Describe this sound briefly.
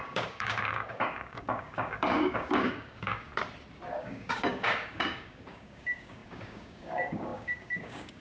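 Microwave oven being loaded and started: a run of knocks and clatter as the plate goes in and the door is handled.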